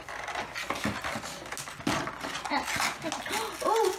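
A cardboard Kinder egg box and its foil wrapper being handled and pulled open, making scattered crackles and clicks; the sharpest come about two and three seconds in.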